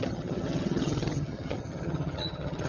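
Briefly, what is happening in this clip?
Mini bike's small single-cylinder engine running under throttle while riding.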